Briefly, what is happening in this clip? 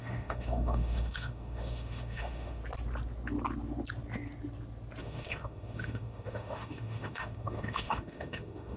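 Chewing and lip-smacking of a person eating rice and curry by hand: a string of irregular wet clicks and smacks.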